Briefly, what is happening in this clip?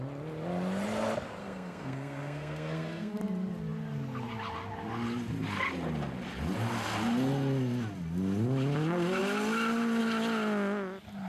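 Rally cars driven hard one after another through a tight course: engines revving high and dropping sharply again and again with gear changes and lifts, with tyre squeal in the turns.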